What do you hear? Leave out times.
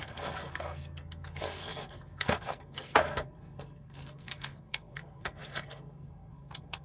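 Irregular clicks and taps of art supplies being picked up and put down in a plastic art-set tray, with a drawing tool scratching on paper in between. A low steady hum runs underneath.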